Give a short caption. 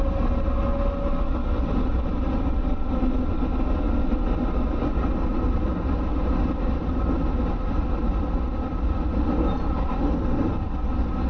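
JR West 221 series electric train running on the track, with a steady low rumble of wheels on rail.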